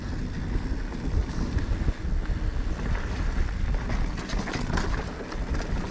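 Mountain bike riding on a dirt trail: wind buffeting the camera's microphone over the rumble of the tyres, with scattered small clicks and rattles from the bike.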